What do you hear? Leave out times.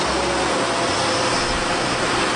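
Crawler excavator with a rock grapple working, its engine and hydraulics making a steady noisy running sound as it handles large boulders.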